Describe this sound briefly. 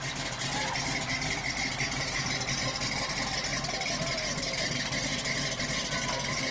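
1969 Ford Mustang's 351 Cleveland V8 running through a Flowmaster exhaust, idling and blipped several times.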